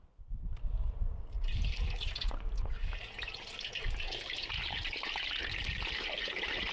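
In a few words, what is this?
frying pan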